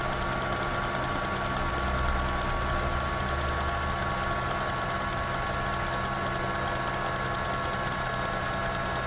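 Steady background hum with several constant tones and a fast, even ticking.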